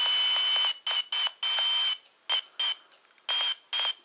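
A Baofeng UV-B5 handheld's speaker plays a received 2-metre signal: a steady high whistle-like tone over hiss. About a second in, it starts cutting in and out in short choppy bursts. The operator takes the signal for a satellite, though he has also wondered whether it is interference.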